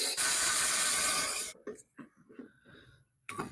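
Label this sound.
impact wrench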